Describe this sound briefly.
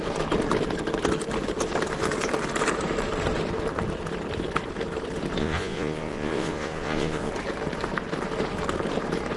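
Steady rushing road and wind noise from a bicycle ride, with frequent small clicks and rattles throughout.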